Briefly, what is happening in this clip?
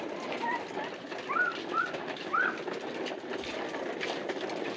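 Plastic toy dump truck dragged by a string over a rough asphalt lane, its wheels rolling with a steady rattling rumble.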